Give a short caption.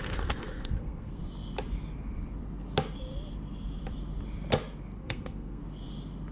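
Fingers pressing and rubbing a sticker decal onto a hard plastic RC truck body shell: irregular sharp clicks and taps with some light rustling.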